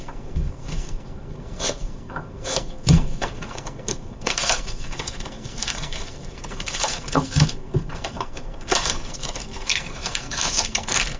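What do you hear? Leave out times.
Sealed trading-card boxes and their plastic wrap being handled on a tabletop: irregular knocks and clicks as the boxes are set down and stacked, with brief rustles and tearing as one is opened.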